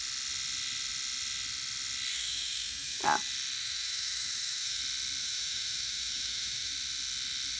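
Small battery-powered electric eyebrow trimmer running with a steady, high-pitched buzz as it is moved over the brow.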